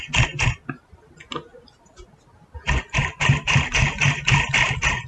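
Rapid, even ticking, about seven clicks a second, as a dubbing loop is spun up with a dubbing spinner to twist the wool roving into a dubbing brush; it stops for about two seconds partway through, then resumes.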